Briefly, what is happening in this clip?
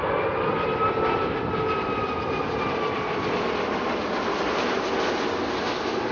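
Jet engines of an Airbus A330-200 on its landing.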